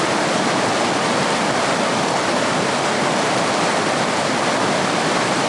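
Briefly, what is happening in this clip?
Rushing water of a rocky mountain stream running over riffles, a steady noise.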